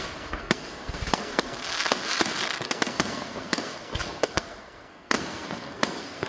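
Aerial fireworks display: a rapid series of shell bursts and bangs, with a denser stretch of noise about two seconds in and a loud bang about five seconds in.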